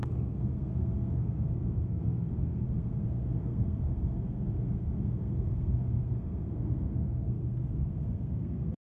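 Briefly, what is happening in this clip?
Steady low rumble of jet engine and airflow noise inside a Boeing 787-9 airliner's cabin in flight, heard from a window seat beside the engine.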